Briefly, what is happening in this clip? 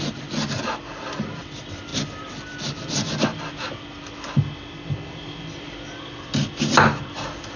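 Kitchen prep sounds: a knife chopping on a wooden cutting board in irregular strokes.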